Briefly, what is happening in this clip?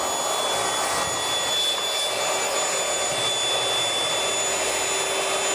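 Electric air pump switching on and running steadily, blowing air into an inflatable PVC air bed.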